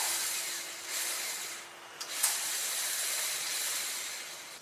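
LEGO Technic electric motor whirring as it turns a worm gear to move the hoist's lift platform. It runs for about two seconds, drops off briefly with a click, then runs again for about two and a half seconds before stopping.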